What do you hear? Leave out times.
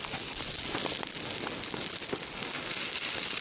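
Beef burger patties sizzling on a hot flat stone over a wood campfire, with sharp crackles and pops from the burning wood.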